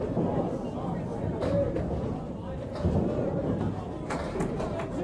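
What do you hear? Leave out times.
Candlepin bowling alley din: steady background chatter of bowlers with several sharp clatters of balls and pins spread through it.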